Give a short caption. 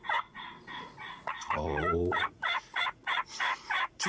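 Wild turkey toms gobbling.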